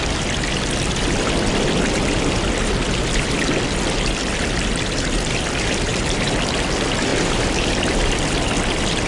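Aquarium water splashing and trickling steadily, with a fine patter of air bubbles rising and breaking at the surface.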